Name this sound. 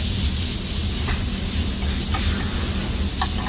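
hiss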